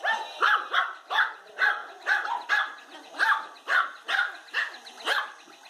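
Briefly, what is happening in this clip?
Yorkshire terrier puppies barking.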